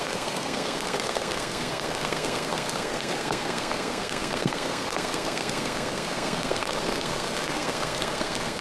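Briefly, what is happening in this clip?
Steady rain falling, an even hiss with scattered sharp drops and a few louder single drop hits now and then.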